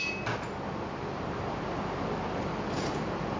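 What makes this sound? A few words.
air tool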